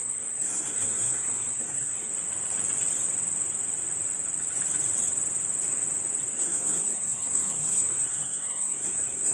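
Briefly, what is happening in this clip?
Steady, high-pitched drone of insects, crickets or similar, unbroken and unchanging in level.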